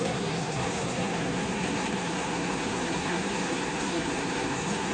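Crawler-tracked rice combine harvester built by the Sit Charoen workshop, running steadily as it drives across the field: a constant engine and machinery drone with a steady whine.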